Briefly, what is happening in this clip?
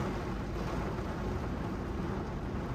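Heavy rain pelting a car's windshield and body, heard from inside the car as a steady wash of noise.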